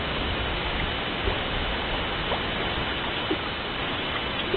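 Steady low rush of outdoor background noise, with a thin steady high whine and a few faint clicks.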